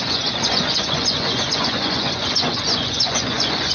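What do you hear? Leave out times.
A large flock of young gamefowl chicks peeping without pause.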